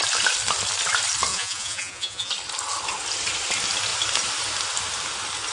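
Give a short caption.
Rice-flour-battered courgette flowers deep-frying in hot peanut oil.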